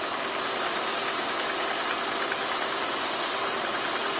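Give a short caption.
Steady, unchanging mechanical hum with hiss: a fixed drone holding a few constant tones, with no change in pitch or level. It does not follow the pictures; the film itself has no sound.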